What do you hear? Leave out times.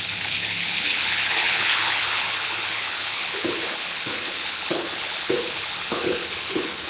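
Marinated chicken and galangal spice paste sizzling in hot oil in a wok.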